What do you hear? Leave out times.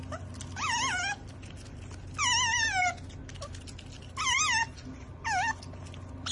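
Pet otter squeaking.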